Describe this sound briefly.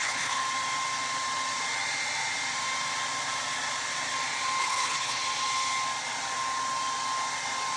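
Blow dryer running steadily on hair, a rush of air with a constant whine.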